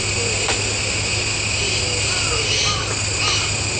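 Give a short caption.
Steady faint chorus of insects.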